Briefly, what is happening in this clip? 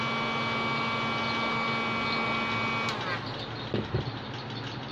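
Hot air gun running, a steady rush of air with a steady motor whine, blown at the phone's edge to soften the adhesive for the screen replacement.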